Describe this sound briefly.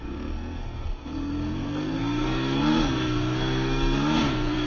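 Kawasaki KLX125 dirt bike's single-cylinder four-stroke engine revving up and down again and again as it is ridden, the pitch climbing and dropping with each twist of the throttle and change of gear, over a low rumble of wind.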